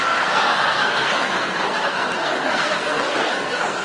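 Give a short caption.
A large theatre audience laughing together.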